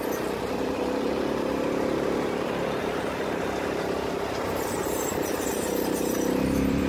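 CFMOTO ATV engine running steadily as the quad is ridden along a rough dirt track.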